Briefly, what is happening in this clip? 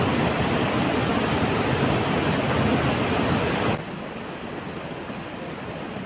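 Steady rush of a waterfall's falling water.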